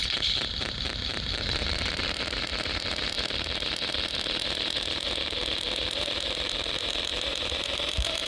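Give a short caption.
Radio-controlled MAN 6x6 tipper truck model driving over gravel, its simulated diesel engine running with a fast, even knocking beat.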